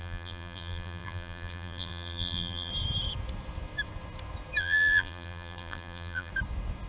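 High, thin calls from bald eagles at the nest: a wavering whistle lasting just over a second about one and a half seconds in, then a short, louder chirp about four and a half seconds in, with a few faint peeps between, over an uneven low rumble.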